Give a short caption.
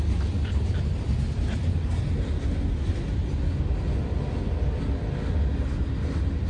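Freight train cars rolling past at close range: a steady, loud rumble of steel wheels on the rails.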